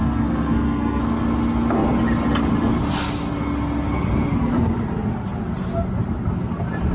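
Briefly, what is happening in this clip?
Mack front-loader garbage truck working a pickup: the engine and hydraulics rise and fall in pitch as the arm cycles.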